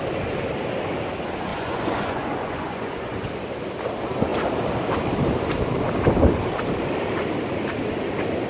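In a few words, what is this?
ocean surf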